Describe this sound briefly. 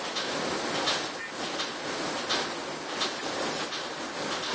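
Plastic zipper-bag making machine running: a steady mechanical clatter from its rollers and drive.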